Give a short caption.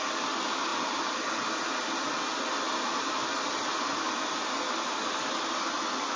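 Hand-held electric hair dryer running steadily, blowing warm air over a wet dog's coat: an even rush of air over a motor hum.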